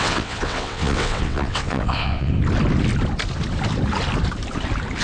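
Wind buffeting the microphone in a low rumble, with a plastic bag crinkling in hand in short bursts near the start, about one and a half seconds in, and near the end.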